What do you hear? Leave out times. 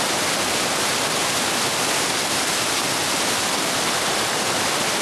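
Muddy flash-flood water pouring over stepped rock ledges in a wide waterfall: an even, steady rush of falling water.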